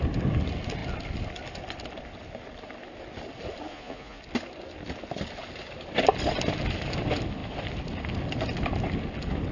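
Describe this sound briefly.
Mountain bike riding a rough dirt singletrack: wind buffeting the bike-mounted camera's microphone, with the rumble and rattle of the bike over the ground.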